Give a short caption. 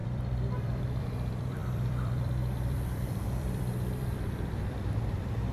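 City traffic: a steady low rumble of idling and passing car and bus engines.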